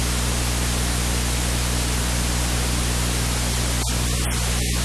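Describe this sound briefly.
Steady hiss of static with a low electrical hum underneath.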